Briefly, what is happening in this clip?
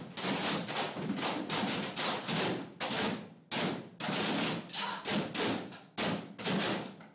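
Group of players drumming on galvanized metal trash cans with sticks: a loud, fast, dense run of hits on the metal, with a few short breaks.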